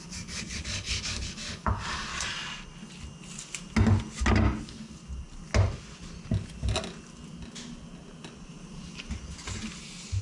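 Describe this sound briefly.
Chef's knife sawing through a tomato in repeated strokes and knocking against a bamboo cutting board, with scrapes and rubs as slices are handled.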